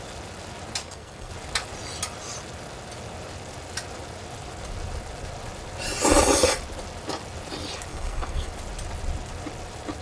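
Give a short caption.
Wood fire crackling.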